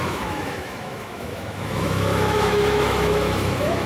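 A car driving along the street. Its engine builds from about two seconds in, is loudest near the three-second mark, then eases off over the street's background noise.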